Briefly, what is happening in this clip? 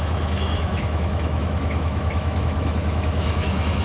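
Diesel-hauled freight train of tank cars rolling by on the Napoleon Defiance & Western.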